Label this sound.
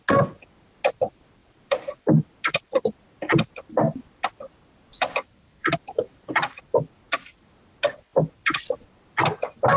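sewing machine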